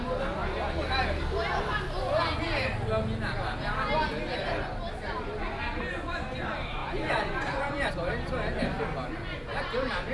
A lot of people are at the entrance to the park, Drinking and chatting, Binaural recordings, Sony PCM D100+ Soundman OKM II